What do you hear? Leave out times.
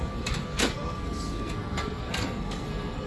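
SEPTA electric commuter train running at speed, heard from the cab.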